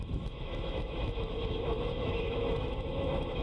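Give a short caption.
CB radio receiver putting out steady static through its speaker.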